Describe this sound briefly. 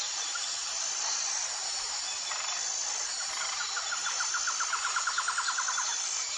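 Outdoor nature sound of insects trilling steadily in a high, even pulse.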